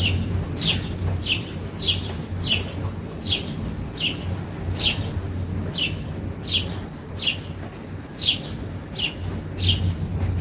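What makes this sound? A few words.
bird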